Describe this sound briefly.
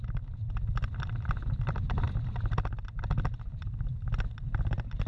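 Vehicle driving slowly over a dirt road, heard from inside the cabin: a steady low engine and tyre rumble with frequent small knocks and rattles from the rough surface.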